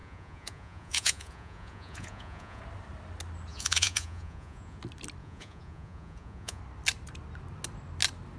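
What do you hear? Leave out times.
Knife cutting raw sweet potato held in the hand.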